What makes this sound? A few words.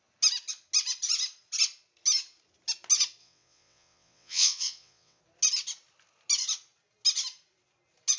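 conure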